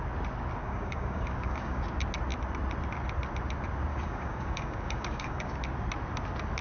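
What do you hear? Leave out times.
A round rubber-bristled cat brush stroking a cat's back, heard as many small dry clicks and rustles, over a steady low background rumble.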